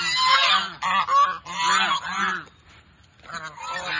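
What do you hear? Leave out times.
A group of white domestic geese honking in overlapping bursts of repeated calls, with short quieter gaps between, as they beg for more food.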